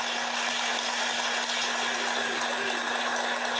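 Studio audience applauding steadily, heard through a television's speaker.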